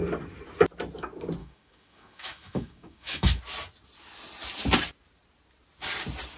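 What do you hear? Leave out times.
Ball-peen hammer striking steel parts clamped in a bench vise: three runs of quick, sharp metal blows, five or six in each.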